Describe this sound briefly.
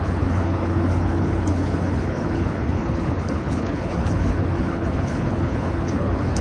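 City street traffic: a steady low rumble of passing cars and buses, with a few faint short higher tones and clicks over it.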